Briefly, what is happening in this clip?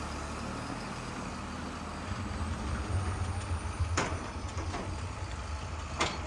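Radio-controlled Magom HRC hydraulic Liebherr L574 wheel loader working.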